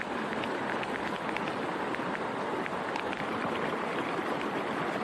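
Steady rush of a rain-swollen river, with scattered light ticks of falling rain.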